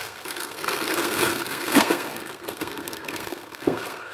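Plastic packaging crinkling and rustling as it is handled on the multi-cooker's cooking pot, with a few short knocks, the sharpest near the end.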